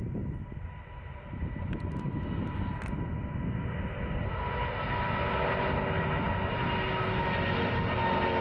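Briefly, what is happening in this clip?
Airbus A330-900neo's twin Rolls-Royce Trent 7000 turbofans at takeoff thrust as the airliner lifts off and climbs away: a loud, steady engine rush.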